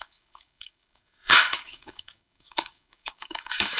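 Plastic Blu-ray case being opened: one sharp, loud snap about one and a half seconds in as the latch pops, then light plastic clicks and rustling as the case is handled near the end.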